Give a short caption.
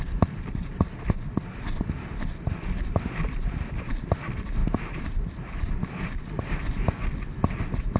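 A horse's hoofbeats on a dirt track, with thuds, tack and case rattles and wind buffeting, heard muffled through a GoPro's case on the moving rider.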